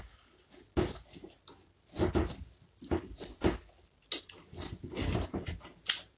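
A hand rummaging in a wall cavity through a small access hole, working the shower head's pipe and nut loose: irregular knocks, scrapes and rustles against drywall and plumbing.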